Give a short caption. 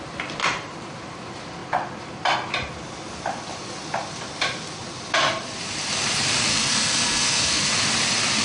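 Chicken pieces frying in a frying pan on a gas hob: a spatula knocks and scrapes against the pan about a dozen times at irregular intervals.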